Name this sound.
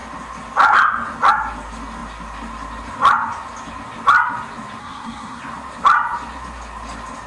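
dog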